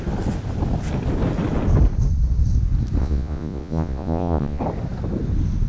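Strong wind buffeting the microphone: a loud, gusting low rumble that swells about two seconds in.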